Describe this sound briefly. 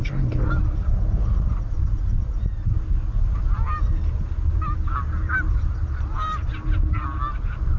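Canada geese honking: many short, scattered calls throughout, over a steady low rumble.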